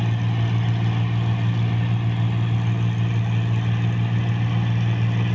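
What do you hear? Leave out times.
New Holland 1545 combine harvester running steadily as it cuts standing rice.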